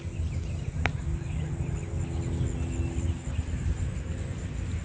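Outdoor park ambience: a constant low rumble with a faint steady hum and a steady high thin tone, a few faint chirps, and one sharp click about a second in.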